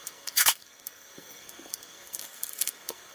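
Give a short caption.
Irregular small clicks, taps and clacks of a screwdriver and fingers on a laptop's plastic underside as screws are undone and the wireless card and small parts are handled.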